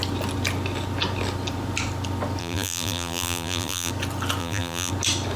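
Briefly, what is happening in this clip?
Close-up chewing of a steak taco in a ranch taco shell: irregular small crunches and wet clicks of the mouth, a few louder than the rest, with no steady rhythm.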